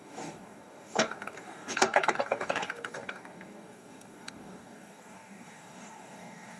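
Steel damper on the smoker's exhaust stacks being worked by hand: a sharp metal knock about a second in, then a quick run of ringing metallic clanks and rattles lasting about a second and a half, with a few lighter clicks around them.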